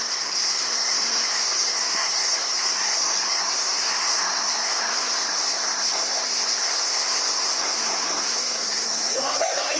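Truck-mounted borewell drilling rig blowing water and mud up out of the borehole: a loud, steady, high-pitched rush of air and spray over the rig's running engine.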